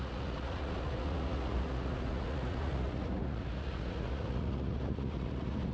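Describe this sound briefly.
Motorcycle engine running at a steady cruising speed, with heavy wind buffeting on the microphone and road noise.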